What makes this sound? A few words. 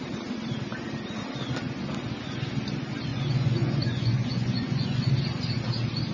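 puppy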